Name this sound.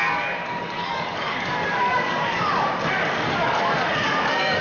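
scoreboard horn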